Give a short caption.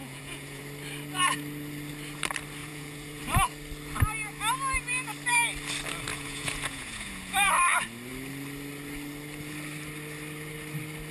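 A towing motorboat's engine drones steadily ahead.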